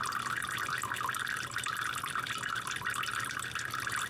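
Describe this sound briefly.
A tap left running in a thin stream to keep the pipes from freezing, the water splashing steadily onto the water below with a dense patter of small drops.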